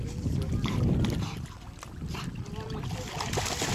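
Wind buffeting the microphone throughout, then near the end a dog splashing into shallow lake water.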